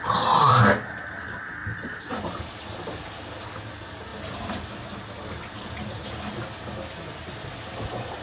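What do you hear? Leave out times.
Kitchen tap running into a stainless-steel sink, first a thin steady stream.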